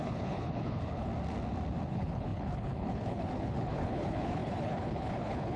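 Fourteen Raptor engines on a SpaceX Starship Super Heavy booster firing together in a static fire test, the vehicle held down on the pad: a loud, steady rocket-exhaust rumble.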